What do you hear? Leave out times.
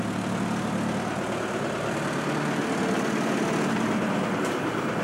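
Four-cylinder 80 hp Ford Lehman marine diesel running steadily at about 1200 rpm under load, pushing the moored boat against its dock lines, heard from inside the cabin.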